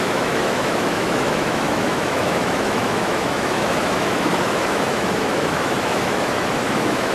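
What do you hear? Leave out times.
A small river in high water rushing over rapids: a loud, steady roar of white water breaking over stones and around a fallen branch.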